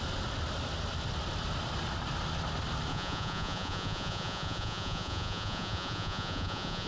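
Steady outdoor background noise: an even hiss with a low rumble underneath, unchanging, with no calls or other distinct sounds.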